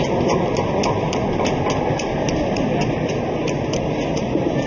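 Indoor speed skating arena ambience: a steady background hubbub with a fast, even ticking of about three high clicks a second.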